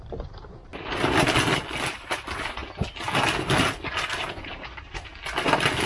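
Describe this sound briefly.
Black plastic bin bag full of horse manure rustling and crinkling as it is handled and tipped onto the soil bed.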